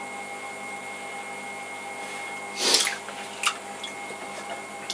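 Electric potter's wheel running with a steady hum and a thin high tone. About three seconds in, a hand splashes into a bucket of throwing water, with a smaller splash just after.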